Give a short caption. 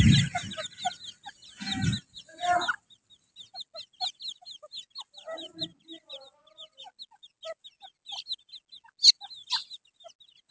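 A brood of francolin chicks peeping, many short high calls in quick succession, with the hen's soft lower clucks scattered among them.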